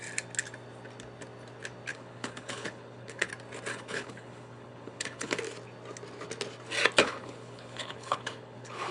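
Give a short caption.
Cardboard box and packaging handled and opened on a workbench: irregular clicks, knocks and scrapes.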